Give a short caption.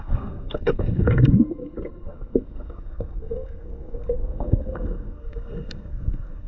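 Muffled underwater sound from a submerged microphone: water gurgling and rushing.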